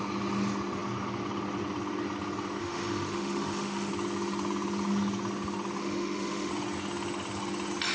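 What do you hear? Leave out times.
Desktop cast-film line with an SJ35 single-screw extruder running: a steady electric-motor hum with two even tones from its extruder and roller drives.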